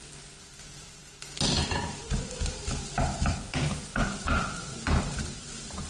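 A wooden spatula stirs and presses boiled mashed potato into a sautéed onion masala in a non-stick pan. It knocks and scrapes against the pan about two or three times a second, starting about a second in, over a faint sizzle of frying oil.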